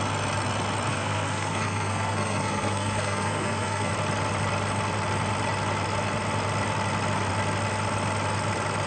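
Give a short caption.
Milling machine running steadily, a face mill taking a roughing cut across the top of a cast iron straight edge.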